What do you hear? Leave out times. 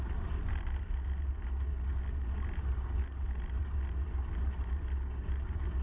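Steady low wind rumble on the microphone of a camera on a moving bicycle, with tyre noise from rolling over a gravel path.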